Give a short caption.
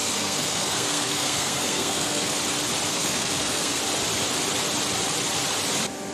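Waterfall: water rushing steadily down a rocky cascade.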